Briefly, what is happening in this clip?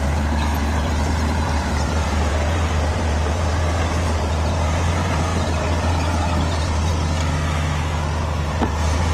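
Diesel engine of heavy earthmoving machinery running with a steady low drone.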